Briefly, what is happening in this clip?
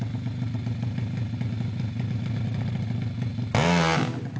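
Two-stroke drag-racing motorcycle engine.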